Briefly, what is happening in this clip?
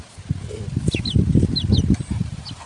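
Birds chirping in quick runs of short, high notes.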